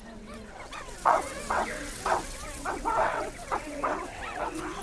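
A troop of geladas calling over one another: many short calls that bend up and down in pitch, loudest and most crowded from about a second in.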